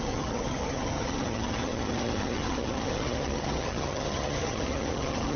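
Class 91 electric locomotive standing at the platform with its pantograph raised, giving a steady hum with a constant low tone.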